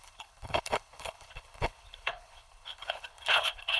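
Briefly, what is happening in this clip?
Pellet-torn aluminium drink can being handled and set down on a plastic table: a few light metallic clicks.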